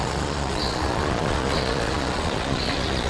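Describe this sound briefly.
Outdoor background with a low steady rumble and a songbird singing.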